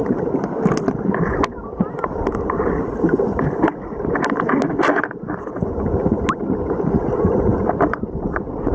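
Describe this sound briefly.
Muffled underwater sound picked up by a camera in a waterproof housing while snorkelling: water sloshing and bubbling against the housing, with many scattered sharp clicks.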